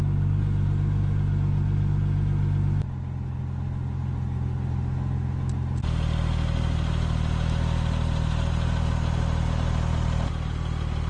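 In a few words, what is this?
car engine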